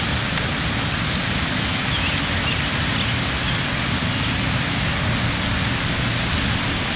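Steady outdoor background noise at a pond bank: an even low rumble with a hiss above it, with no distinct events.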